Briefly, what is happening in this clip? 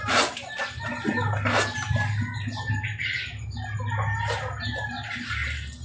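Wet laundry being scrubbed by hand in a basin of soapy water: repeated sharp splashes and sloshes of cloth. Behind them, chickens cluck and a rooster crows again and again.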